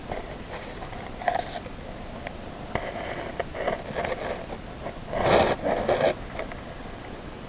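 Underwater camera housing brushing and bumping against water-lily stems and leaves: scattered muffled scrapes and small clicks, with a louder rustling scrape about five and a half seconds in.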